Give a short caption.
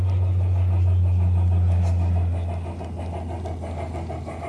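G-scale garden-railway model steam locomotive and its freight wagons running past.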